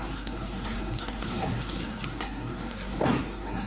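Soft, sticky banana dough for Mangalore buns squished and kneaded by hand in a glass bowl: quiet wet squelching and patting, with a louder thump a little after three seconds in.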